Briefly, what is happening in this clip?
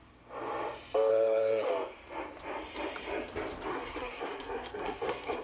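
LGB G-scale steam locomotive's onboard sound unit: a steam hiss.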